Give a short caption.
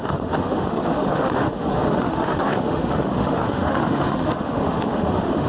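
Wind buffeting the microphone over steady tyre rumble, with frequent knocks and rattles, as an electric bike rides over a rough, cracked road.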